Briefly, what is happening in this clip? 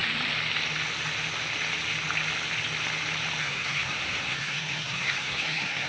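Whole fish deep-frying in a large steel wok of hot oil: a steady sizzle of the bubbling oil that slowly gets quieter.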